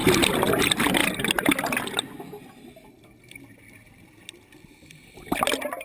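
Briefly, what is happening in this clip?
Scuba exhaust bubbles rushing and gurgling past the mask and camera.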